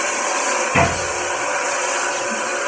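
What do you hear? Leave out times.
Shower water running in a steady hiss.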